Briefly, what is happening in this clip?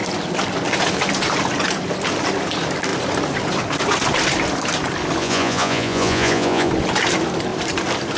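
Fillet knife cutting through a fish on a wooden board, with irregular scrapes and clicks, over a steady wash of water noise.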